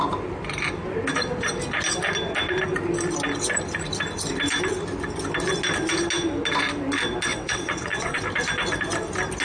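Metal fork whisking cornflour and water in a ceramic bowl, mixing a slurry. The tines clink rapidly against the bowl, several clinks a second starting about a second in.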